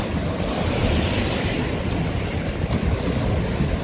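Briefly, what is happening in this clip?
Ocean surf breaking on rock shelves and the shore, a continuous wash that swells and eases, with wind buffeting the microphone.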